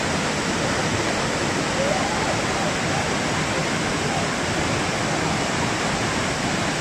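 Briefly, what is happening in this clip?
Waterfall rushing: a steady, even hiss of falling water.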